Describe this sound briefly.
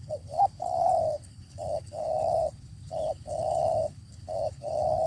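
Spotted dove cooing in low, repeated coos.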